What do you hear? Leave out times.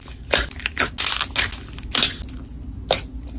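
Thick white slime being poked and squeezed by hand, giving sharp crackling pops.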